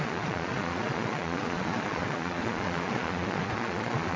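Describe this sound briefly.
River water rushing and churning over rocks in small rapids, a steady, even rush of white water.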